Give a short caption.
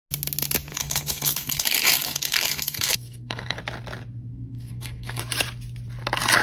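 Crinkling and tearing of plastic and paper packaging as an L.O.L. Surprise blind bag and ball are unwrapped and opened by hand, in rapid crackly bursts with a couple of short silent breaks.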